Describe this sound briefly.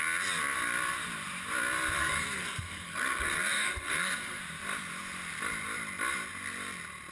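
Honda CRF250R four-stroke single-cylinder engine heard from on board while riding a motocross track, revving up and dropping again and again as the rider accelerates, shifts and rolls off for corners. A few sharp knocks sound through it.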